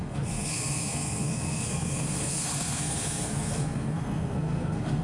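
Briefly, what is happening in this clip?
GE 70-tonner diesel locomotive heard from inside its cab while rolling along the track.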